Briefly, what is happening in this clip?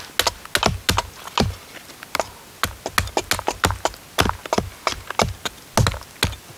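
Hatchet blade chopping a point onto a green wooden stake braced against a log.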